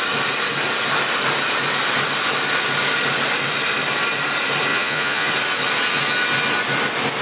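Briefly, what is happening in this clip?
CNC laser cutting machine cutting sheet metal.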